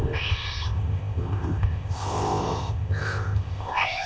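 A domestic cat meowing twice: a short call about half a second in and a longer one near the end that rises then falls. The cat is begging for raw fish.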